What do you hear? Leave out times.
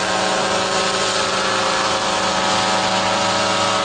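Small engine of a motorized sprayer running steadily at constant speed.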